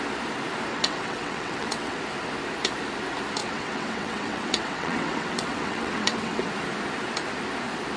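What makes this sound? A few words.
ticking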